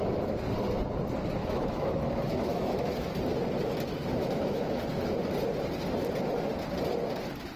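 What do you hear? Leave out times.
Passenger train passing close by at speed in heavy rain: a loud continuous rumble of the carriages over the rails, mixed with the hiss of the rain.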